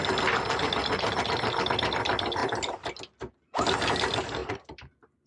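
Sailboat's anchor windlass hauling in the anchor chain, its motor whirring with the chain rattling over the gypsy. The haul stops about two and a half seconds in, a few clanks follow, then a shorter second run about three and a half seconds in.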